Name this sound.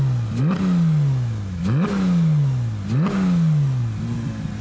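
car engine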